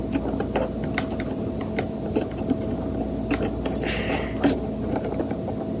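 Light, irregular clicks and ticks of hands working a screw into a wooden crane kit's arm and handling its wood and plastic parts.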